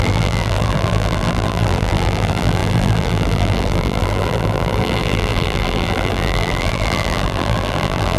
Ice Spell - Blizzard, Wind, Blast
Spell - Gout of ice and snow.
Hunting trolls since 2016!
BTC: 36C8sWgTMU9x1HA4kFxYouK4uST7C2seBB
BAT: 0x45FC0Bb9Ca1a2DA39b127745924B961E831de2b1
LBC: bZ82217mTcDtXZm7SF7QsnSVWG9L87vo23